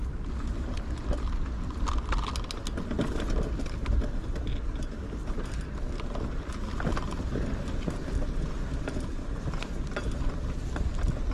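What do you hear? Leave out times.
A bicycle being ridden along a trail: a steady low rumble of rolling tyres and moving air.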